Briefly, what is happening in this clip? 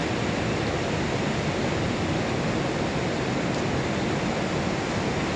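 Pacific Ocean surf breaking and washing up a sandy beach on an incoming tide: a steady, even rush of waves with no single crash standing out.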